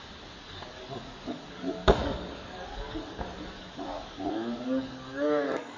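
A volleyball struck hard by hand, a sharp slap about two seconds in, then a lighter hit over a second later. Players shout and call out near the end.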